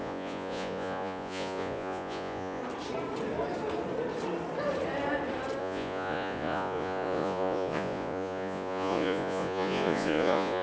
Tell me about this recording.
Inside the Chateau de Chambord, near the staircase, end of the visits, crowed, by F Fayard - PostProdChahut, Tascam DR44